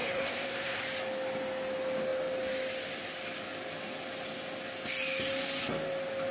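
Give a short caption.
Forbes wet-and-dry canister vacuum cleaner running steadily while vacuuming a floor: a constant rushing suction with a steady pitched whine from the motor.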